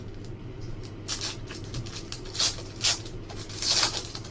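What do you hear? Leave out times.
Foil wrapper of a hockey card pack crinkling and tearing as hands pull it open.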